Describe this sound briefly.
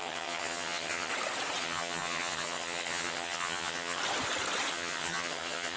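Andean mountain stream and waterfall rushing over rocks: a steady, even white-water noise.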